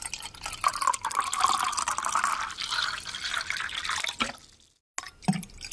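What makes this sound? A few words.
water pouring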